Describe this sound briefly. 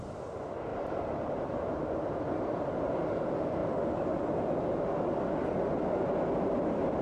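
Passenger train crossing a steel truss railway high bridge.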